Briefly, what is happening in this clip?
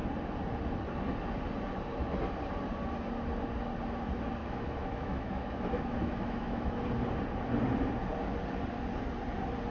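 Running noise of an E231 series 1000-number electric train heard from inside a motor car: the steady rumble of wheels on rail with a few brief knocks, and steady electric whine tones from the traction motors and their Hitachi IGBT-VVVF inverter.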